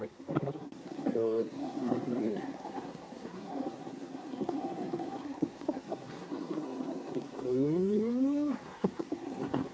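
Styrofoam packing peanuts rustling, crunching and squeaking as hands dig through them in a cardboard box, with one longer rising squeak about seven and a half seconds in.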